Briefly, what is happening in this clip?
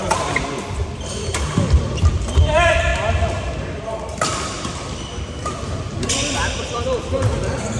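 Badminton rackets striking a shuttlecock again and again through rallies, sharp cracks at irregular intervals in a large hall.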